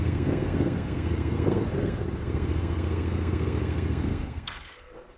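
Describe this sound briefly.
Yamaha Raptor quad's single-cylinder engine running at a steady idle just after being started.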